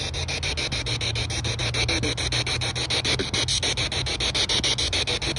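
Spirit box app sweeping through radio static: a steady hiss chopped into rapid, even pulses, about seven a second.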